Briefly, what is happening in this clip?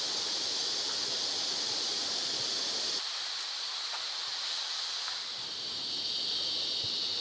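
Steady high-pitched chorus of insects droning without a break, its pitch and strength shifting abruptly a few times.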